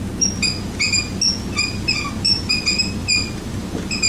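Dry-erase marker squeaking on a whiteboard while writing a word: a quick, irregular series of short, high squeaks, with a brief pause near the end.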